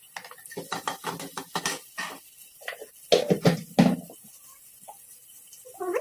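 Kitchen handling clatter: a spoon and plastic spice containers tapped, shuffled and set down, a quick series of light knocks and clicks that is loudest about three to four seconds in. Near the end comes a short squeak as a plastic spice jar's lid is twisted open.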